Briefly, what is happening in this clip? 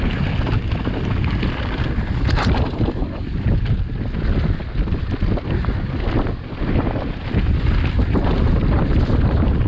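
Heavy wind buffeting on the camera microphone of a mountain bike descending fast over dirt and loose stones, with the tyres crunching and the bike rattling and knocking over the rough ground.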